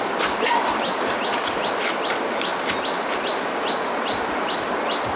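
A bird calling over and over, a short rising high chirp about three times a second, over a steady rushing background. There is a brief louder noise about half a second in.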